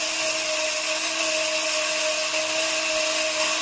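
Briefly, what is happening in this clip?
LEJIEYIN high-speed electric blade grain grinder running at full speed while milling rice into rice flour. It is really noisy: a steady motor whine over a rushing hiss of grain hitting the blades, with no change in pitch.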